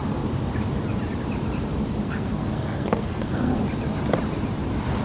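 Ducks quacking faintly, a few scattered calls.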